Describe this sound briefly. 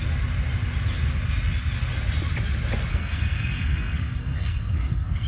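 Steady low rumble under scattered sharp clicks and taps as young macaques handle a plastic cup.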